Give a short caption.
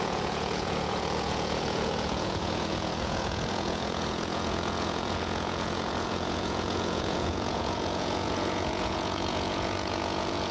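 Motorcycle engine running while riding down a street, its pitch shifting gradually, mixed with wind rush on the microphone.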